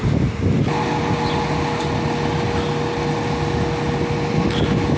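Fire engine's diesel engine running with a steady low rumble in the firehouse bay. About half a second in, a steady high tone starts and holds.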